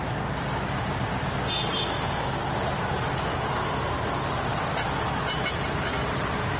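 A diesel truck engine idling steadily with an even low hum, while cars pass on the highway.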